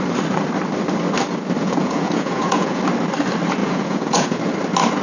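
A few faint, scattered clicks and taps as a wire is worked into the terminal block of an exhaust fan motor, over a quiet room hiss. The two clearest clicks come near the end.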